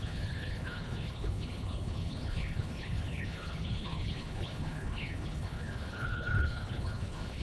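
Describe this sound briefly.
Ambient outdoor sound of several birds chirping and calling, with a few short whistles, over a steady low background rumble.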